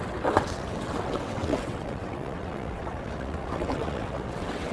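Splashing of feet wading through shallow water as loaded canoes are pushed out, the loudest splash about half a second in. Steady wind noise underneath.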